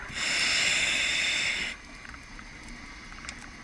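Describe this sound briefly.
Scuba diver breathing through a regulator underwater.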